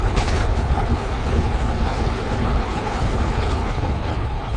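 Wind buffeting the microphone of a handlebar-mounted camera on a moving bicycle: a steady, loud low rumble.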